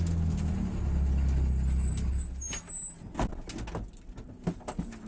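Ferrari F430 GT race car's V8 engine heard from inside the cockpit while rolling down the pit lane, with a deep rumble that drops away suddenly about two and a half seconds in as the car comes to a stop. A few sharp knocks and clicks follow while it stands at its pit box, and a steady engine note returns near the end.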